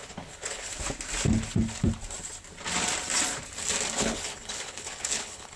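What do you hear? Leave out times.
Cardboard shoebox and lid being handled, with a few loud knocks and bumps.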